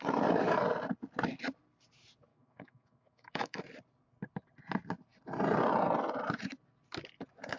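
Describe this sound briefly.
Packing tape on a cardboard case being slit open with a blade.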